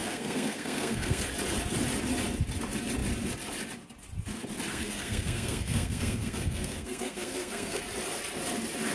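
Hand float rubbing over Ceresit CT 137 mineral decorative render in the final floating pass: a steady rubbing and scraping of the float on the textured wall, with a brief pause about four seconds in.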